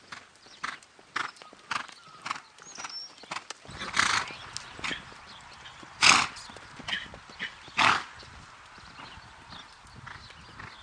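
A Quarter Horse mare loping on arena dirt, her hoofbeats falling in a steady rhythm about twice a second. Three louder, noisier bursts come through the middle.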